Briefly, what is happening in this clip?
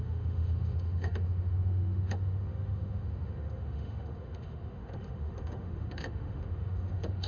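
Metal wrench clicking and clinking against an oil cooler line fitting, in sharp, scattered clicks over a steady low rumble.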